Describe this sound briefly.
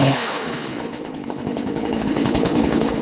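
Husqvarna 236 X-Torq two-stroke chainsaw running with its air filter off.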